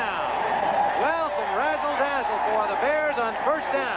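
Male television commentators talking over steady crowd noise in a football broadcast.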